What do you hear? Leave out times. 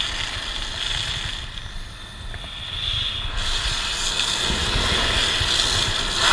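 Fire hose spraying foam-water onto a burning car's magnesium parts, giving a steady loud hiss.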